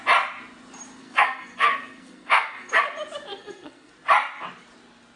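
German Shepherd puppy barking at a robot vacuum: about eight short, sharp barks in irregular bunches, with the vacuum's steady low hum underneath.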